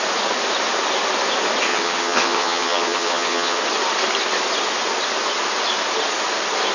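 Honey bees buzzing around the hives: a faint, steady hum, with a light tick about two seconds in.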